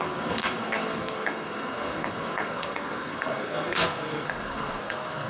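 Irregular sharp plastic clicks and taps, about ten of them with the loudest about four seconds in, from hands working the clear plastic pegs of a rubber-band loom.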